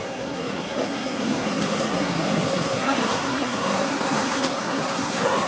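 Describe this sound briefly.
Diesel-electric freight locomotives, an EMD SD70MAC leading and a GE AC4400CW behind, approaching and passing close by, their engines running steadily.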